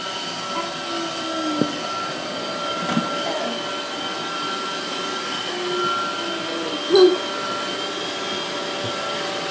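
Robot vacuum cleaner running: a steady motor hum with thin, high whining tones, and one brief louder sound about six and a half seconds in.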